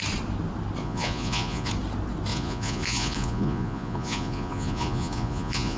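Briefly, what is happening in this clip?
Small scissors snipping paper into a plastic bowl: irregular sharp snips over a soft rustle of paper, with a few snips louder than the rest.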